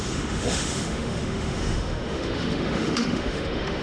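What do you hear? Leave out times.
Steady wind rumbling on the microphone over the rush of river water.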